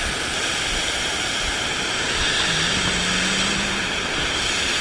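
Steady, muffled rush of water pouring over a low creek weir, heard faintly through a GoPro's waterproof housing.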